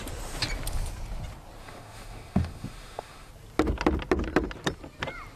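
Knocking on a wooden playhouse door: a quick run of about six knocks about three and a half seconds in.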